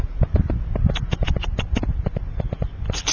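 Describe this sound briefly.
Footsteps crunching through deep snow, a quick, uneven run of crunches.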